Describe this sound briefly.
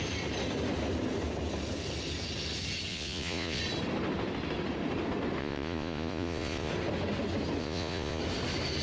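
Norfolk Southern freight train's cars rolling past at speed: a steady rumble with the clatter of wheels over the rails.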